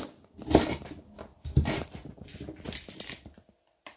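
Chef's knife chopping vegetable peels and cabbage leaves on a wooden cutting board: several sharp chops with crunching between them over the first three seconds or so, then it stops.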